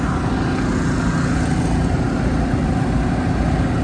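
Steady low rumble of outdoor background noise, unchanging, with no distinct event standing out.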